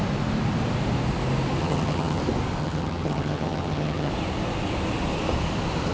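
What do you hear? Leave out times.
Road traffic: motor vehicles going past with a steady low engine hum, swelling as a couple of them pass.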